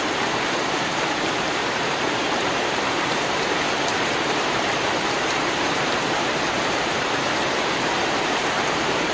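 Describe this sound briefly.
Heavy rain falling steadily onto a river's surface, an even, unbroken hiss of pouring rain.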